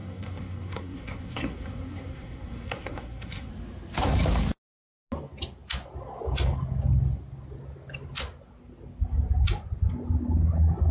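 Scattered light clicks and ticks from small white society finches moving and pecking, on a plastic table and then in a wire cage. A short burst of noise comes about four seconds in, then a moment of silence, and the clicks after it are sharper, about one a second, over a low rumble.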